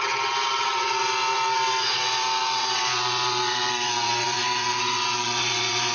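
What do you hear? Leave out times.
A power tool with a cutoff wheel cutting through rusted sheet metal. The motor's whine keeps shifting in pitch as the wheel is pushed into the cut.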